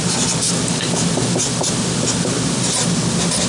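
Black felt-tip marker writing on a white board: a run of short, irregular scratching strokes as a word and an arrow are written out.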